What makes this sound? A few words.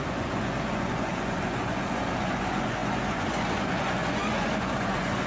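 truck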